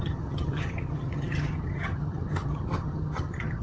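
Plastic Easter eggs being handled and shuffled in a pile, with light clicks and crinkles, and one sharp click near the end as an egg is snapped open.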